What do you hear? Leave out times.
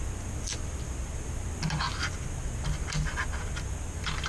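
Scattered light clicks and taps, about half a dozen, from hands handling a small wire connector and parts against a monitor's sheet-metal chassis.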